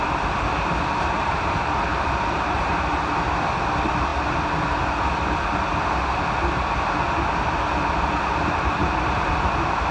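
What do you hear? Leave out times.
Steady rolling rumble of a moving train, heard from on board.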